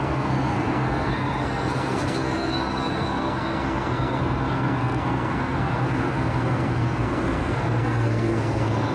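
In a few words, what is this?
road traffic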